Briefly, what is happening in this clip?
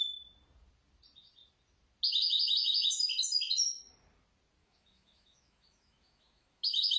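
European goldfinch singing in short phrases of rapid high twittering trills and chirps, some ending in a quick falling note.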